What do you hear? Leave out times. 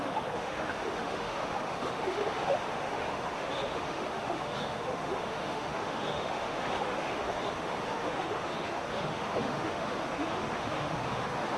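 River water rushing steadily over a shallow riffle.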